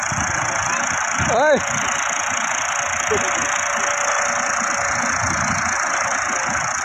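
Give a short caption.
Diesel tractor engines labouring in deep mud.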